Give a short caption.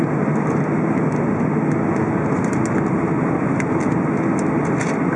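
Steady cabin noise inside an Airbus A320 on the ground: its twin jet engines at low taxi power and the cabin air, an even rumble with a low hum.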